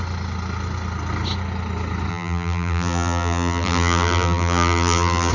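Farm tractor's diesel engine running steadily as it pulls a seed drill through tilled soil, growing louder about two and a half seconds in as it comes close.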